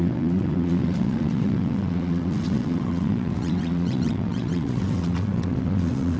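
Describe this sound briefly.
An engine running steadily, a low hum of several fixed tones.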